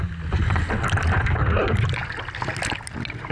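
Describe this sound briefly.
Sea water sloshing and gurgling against a GoPro's waterproof housing as the camera bobs at the surface and dips under again, with a constant low rumble and many short splashes.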